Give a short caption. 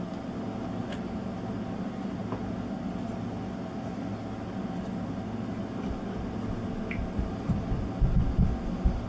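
Steady low hum of room tone.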